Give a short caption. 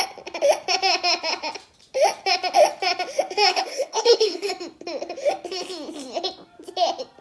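Toddler laughing in several long runs of rapid giggles, broken by short pauses.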